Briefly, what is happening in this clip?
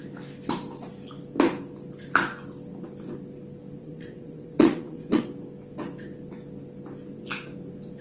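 Close-up wet mouth sounds of eating soft cream cake: irregular sticky smacks and clicks of lips and tongue while chewing.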